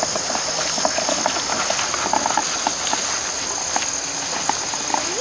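Insects chirring steadily, with soft scattered footsteps and small ticks on grass.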